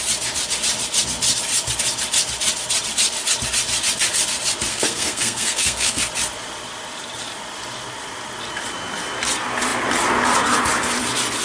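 A paintbrush scrubbing paint onto paper in quick, repeated back-and-forth strokes while the hair of a portrait is painted. The strokes pause about halfway through, then start again near the end.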